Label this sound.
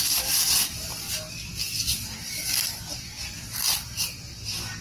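cloth rubbing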